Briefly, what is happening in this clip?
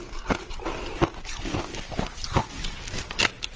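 Crunchy shaved ice being bitten and chewed close to the microphone.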